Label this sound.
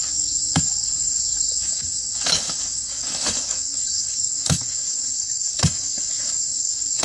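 tool blows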